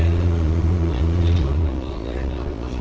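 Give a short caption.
Volvo Ailsa double-decker bus's front-mounted turbocharged six-cylinder diesel engine under way, heard from inside the lower deck.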